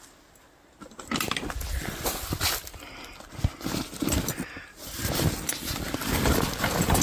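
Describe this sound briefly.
Hands rummaging in a fabric tool bag.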